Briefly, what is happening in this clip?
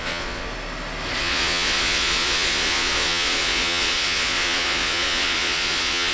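Baldwin-built 59 class steam locomotive venting steam from its front end.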